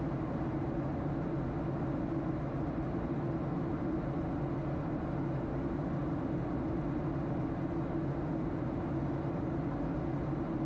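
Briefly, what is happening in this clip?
Steady cabin noise of an airliner descending on its arrival: jet engine and airflow rumble heard from inside the passenger cabin.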